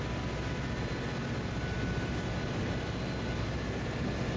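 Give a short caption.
Metra diesel locomotive idling while its commuter train stands at the platform: a steady low engine rumble, with three brief sharp clicks spread through it.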